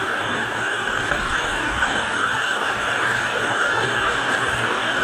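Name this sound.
river water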